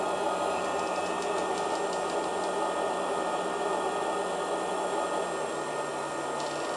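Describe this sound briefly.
1/12-scale RC hydraulic excavator (Hitachi ZX210 model) working its arm and bucket. Its electric hydraulic pump hums steadily, mixed with the simulated diesel engine from its sound unit.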